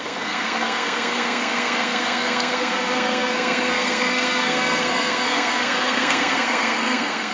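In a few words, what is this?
truck engine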